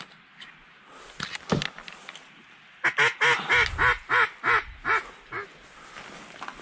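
A duck quacking about eight times in quick succession, the quacks getting quieter toward the end. A single sharp knock comes about one and a half seconds in, with scattered light clicks and rustles around it.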